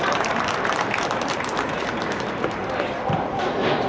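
Footballers shouting and calling on the pitch, with frequent short knocks, echoing in a large inflatable dome hall.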